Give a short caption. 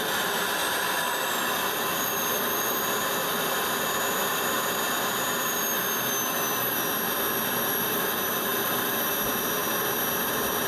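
Miniature gas-turbine engines of radio-controlled model jets running steadily on the ground: an even jet rush with a high-pitched whine that slowly wavers up and down in pitch.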